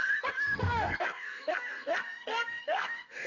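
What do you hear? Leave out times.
Loud human laughter: a rapid string of short ha-ha bursts.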